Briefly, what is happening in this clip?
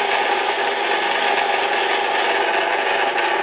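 Handheld deburring tool scraping on the metal thread of a workpiece in a lathe chuck, in short irregular strokes.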